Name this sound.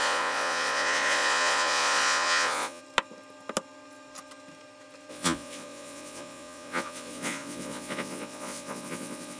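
blowtorch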